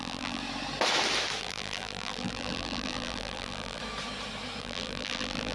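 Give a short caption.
Caterpillar D6R XL bulldozer's diesel engine running under load, its revs slowly rising and falling.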